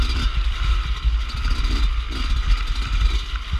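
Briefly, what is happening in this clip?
Off-road dirt bike engine under way, its revs rising and falling as the rider works the throttle over a rutted mud track, with a steady heavy rumble of wind buffeting the on-board camera's microphone and scraping and clattering from the bike over the ruts.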